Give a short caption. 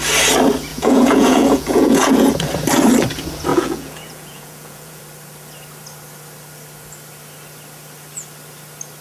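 Hand milking.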